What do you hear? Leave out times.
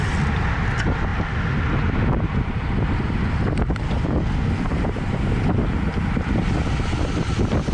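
Steady wind noise on the microphone of a bike-mounted action camera riding at about 26 to 28 mph.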